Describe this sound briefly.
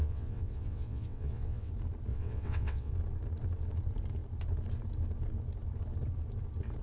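Wood log fire burning: a steady low rumble of flames with scattered crackles and pops from the logs.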